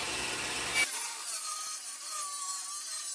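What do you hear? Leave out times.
Handheld circular saw on a guide rail ripping through a sheet of 18 mm marine plywood.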